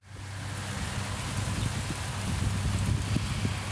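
Wind rushing across the microphone: a loud, even rumbling noise that starts abruptly a moment in and swells slightly toward the end.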